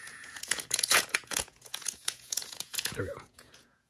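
Plastic trading-card pack wrapper crinkling and crackling as it is torn open and the cards are slid out.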